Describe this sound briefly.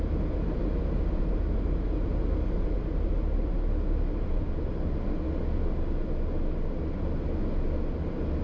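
Interior noise of a double-decker bus in motion, heard from the upper deck: a steady low engine drone with road and rumble noise, unbroken throughout.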